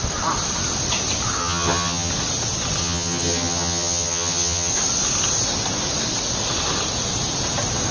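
Crows cawing a few times near the start, faint, over a steady high-pitched hiss.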